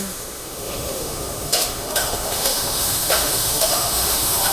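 Mushrooms sizzling as they stir-fry in a steel wok, with a metal spatula scraping through them. The spatula clinks sharply against the wok a few times, most clearly just under two seconds in and again just past three seconds.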